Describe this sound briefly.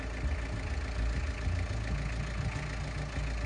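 Mercedes OM603 straight-six diesel cranked over on its starter with the glow plugs removed, for a compression test on cylinder 1.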